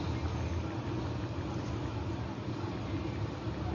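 Steady low rumbling background noise with no speech and no distinct events.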